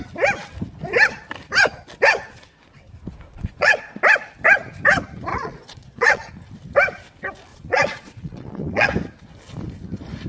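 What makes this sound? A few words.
dog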